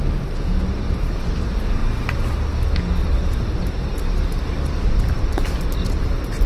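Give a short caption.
Outdoor city ambience: a steady low rumble of distant traffic, with scattered faint clicks.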